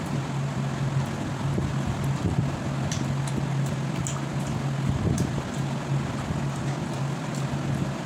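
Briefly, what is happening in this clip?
A steady low hum under a constant rushing noise.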